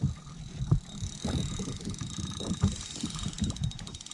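Spinning fishing reel whirring with a fast, fine clicking while it is worked during a fish fight, with scattered low knocks of the rod and hands against the boat.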